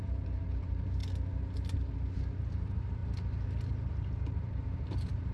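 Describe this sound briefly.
Steady low drone of an idling ship's engine, with a faint steady whine above it. Scattered light clicks and rustles sound over the drone.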